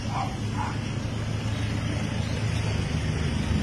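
A motor vehicle's engine running steadily nearby, a low even rumble, with faint street noise.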